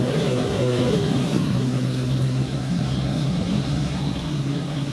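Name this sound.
vehicle engine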